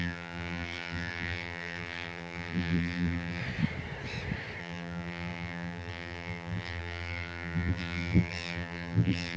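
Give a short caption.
Birds calling around a pond: short calls over and over, with a few low thumps.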